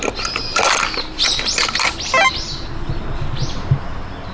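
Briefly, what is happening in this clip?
Die-cast toy cars clicking and knocking against a clear plastic carry case and wooden tabletop as they are pushed into its compartments, with birds calling repeatedly in between.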